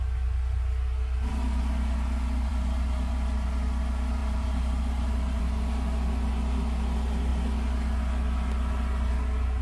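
Steady low droning hum, like a motor running. About one and a half seconds in, a higher hum and hiss join it.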